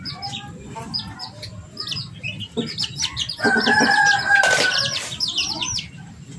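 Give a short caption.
Chickens calling.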